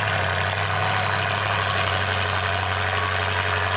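Demolition derby cars' engines idling with a steady low drone.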